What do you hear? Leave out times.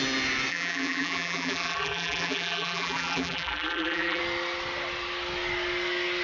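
Electric angle grinder with a thin cut-off disc cutting through a truck cab's sheet-steel pillar, its motor whining steadily under load.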